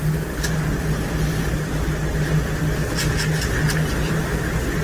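Steady low drone of the container ship's machinery: a constant hum over a deep rumble.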